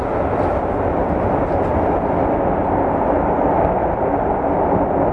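Airbus A380's four Rolls-Royce Trent 900 turbofans during the landing rollout, a steady, loud rumbling rush of engine noise.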